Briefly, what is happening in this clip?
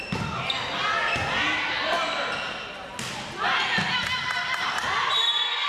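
Indoor volleyball rally: the ball is struck with several sharp thuds over the voices of players and spectators shouting and calling.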